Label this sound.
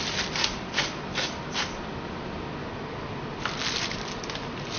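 pepper mill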